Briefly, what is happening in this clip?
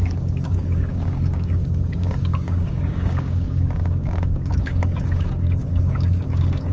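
Water sloshing along the hull of a small wooden sailing dinghy under way, over a steady low rumble.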